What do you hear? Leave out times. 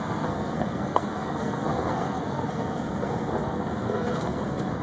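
Steady engine and tyre noise heard from inside a car driving along a gravel road.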